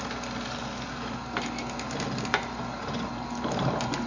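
Omega TWN30 twin-gear cold press juicer running, its gears crushing pieces of fresh ginger pushed down the feed chute with a wooden pusher: a steady low motor hum under a grainy crunching, with two sharp cracks about a second apart in the middle.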